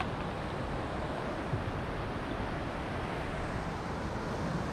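Steady rush of whitewater rapids pouring over rocks, with wind buffeting the microphone.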